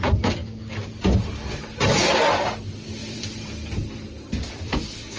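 A shovel scooping used wood shavings off the coop floor: a few knocks and clicks, then a scrape lasting under a second near the middle, over a low steady hum.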